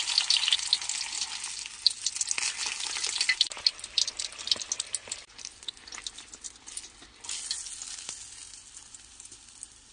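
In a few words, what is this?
deep frying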